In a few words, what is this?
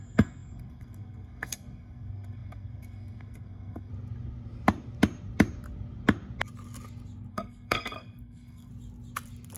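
hammer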